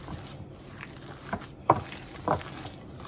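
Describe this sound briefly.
Hands kneading and squishing a raw ground turkey meatball mixture in a glass mixing bowl: irregular soft wet squelches with a few sharper clicks.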